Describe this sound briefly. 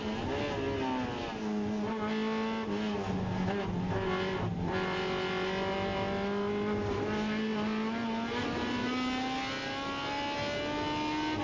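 Honda CRX race car's four-cylinder engine running hard at a steady high pitch.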